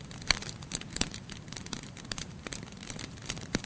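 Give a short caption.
Wood fire burning in a fireplace.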